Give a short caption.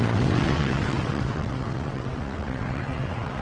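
Road traffic.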